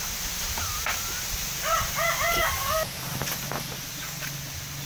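Chickens calling: a quick run of about five short rising-and-falling calls about two seconds in, with a few single calls before and after.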